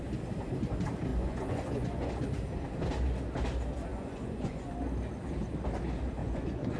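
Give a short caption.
Passenger train running at speed, heard from aboard: a steady rumble and rush of air, with the wheels clicking over rail joints again and again.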